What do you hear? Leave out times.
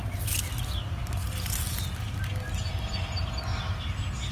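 Steady low machine hum.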